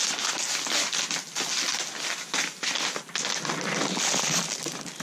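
Plastic mailer bag crinkling and rustling as it is cut open with scissors and handled, a dense run of irregular crackles.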